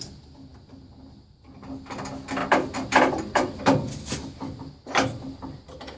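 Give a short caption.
Irregular knocks, clunks and scraping, as of objects being handled and set down.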